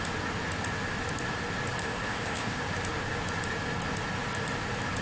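Computer mouse clicking, light irregular clicks a few times a second, over a faint steady hum.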